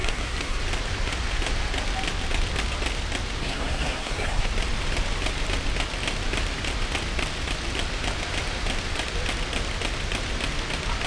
Lazzaretto Trieste, Italy - windmill
wind in plastic windmill, tree crowns, camping ambience